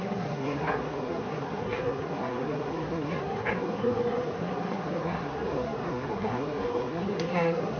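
A steady mechanical hum with a constant mid-pitched tone running through it, and a few faint ticks scattered across it.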